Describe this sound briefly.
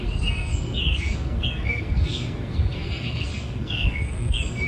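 Small songbirds chirping and calling, many short repeated chirps and arched whistles in quick succession, over a steady low background rumble.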